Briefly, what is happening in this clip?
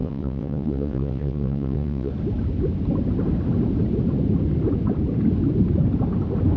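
Underwater ambience as picked up by a diving camera.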